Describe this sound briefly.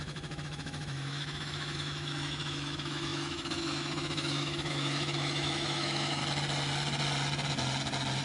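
Turbocharged diesel engine of an International Harvester Turbo farm tractor running at full power while pulling a weight-transfer sled, with a steady engine note.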